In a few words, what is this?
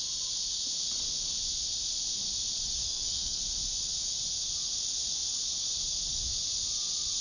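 cicada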